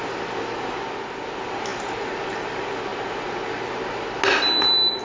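A ladle knocks once against a glass mixing bowl of crepe batter about four seconds in, a sharp clink with a short ring. Steady soft background hiss throughout.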